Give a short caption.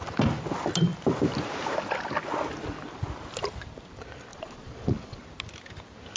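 Knocks and scrapes on a plastic kayak's hull.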